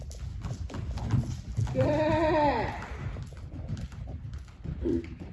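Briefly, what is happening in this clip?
Muffled hoofbeats of a cantering horse on arena sand.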